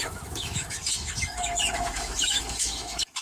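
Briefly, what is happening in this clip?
A flock of budgerigars chattering with many quick chirps and squawks.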